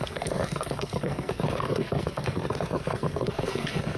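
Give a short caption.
Popcorn crackling and sizzling in a hot iron kadhai over a wood fire.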